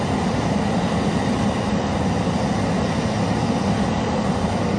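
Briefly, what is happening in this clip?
MV-22 Osprey tiltrotor standing on the ramp with its twin turboshaft engines running and proprotors turning: a loud, steady rumble with no letup.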